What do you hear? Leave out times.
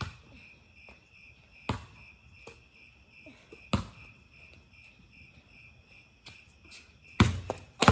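Crickets chirping in a steady pulsing chorus, with a basketball thumping on the pavement about a dozen times at irregular intervals. The thumps are the loudest sounds.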